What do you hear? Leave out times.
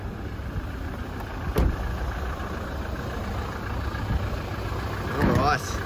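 Toyota Hilux engine idling steadily, with a few sharp clicks and knocks from the truck's body as the bonnet is released and raised.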